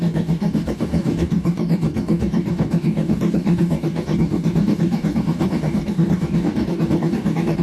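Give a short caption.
Narrow-gauge steam locomotive 99 1781-6, a DR class 99.77–79 tank engine, running along the line, its exhaust beating in a fast, even rhythm, heard close up from the front of the engine.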